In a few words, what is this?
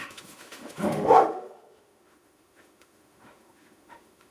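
dog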